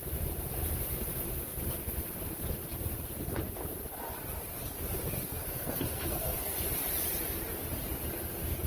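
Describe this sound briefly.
Sportfishing boat's engine running with a steady low hum, under wind buffeting the microphone and water rushing past the hull, with a few sharp knocks.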